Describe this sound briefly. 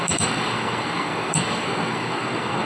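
A few faint, scattered clicks from a computer keyboard and mouse as code is edited.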